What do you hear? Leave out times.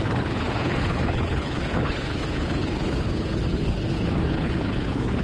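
Engines of racing vehicles at a race start, a loud, steady wash of engine and tyre noise.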